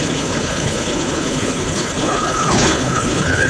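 Steady low rumbling background noise, with a single sharp thump about two and a half seconds in.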